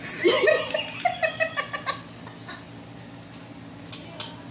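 A woman's high-pitched laughter: a rising squeal about half a second in, then a quick run of short giggling bursts that stops after a second or two.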